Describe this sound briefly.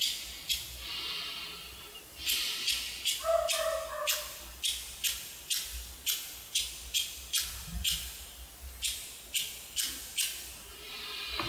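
A cigarette lighter being struck over and over, about two dozen irregular clicks, without catching. Three short moaning breaths from the man fall between them.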